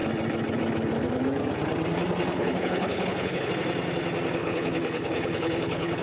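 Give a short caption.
Half-scale Foden C-type steam lorry's two-cylinder compound steam engine running as the lorry drives, a steady mechanical sound with a fast, even beat.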